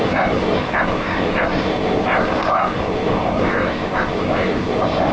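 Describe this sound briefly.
Dogs barking and yipping in short repeated calls over the chatter of a crowd.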